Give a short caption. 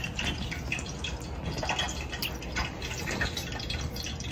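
Hot cooking oil on the stove crackling and popping irregularly as food fries in it.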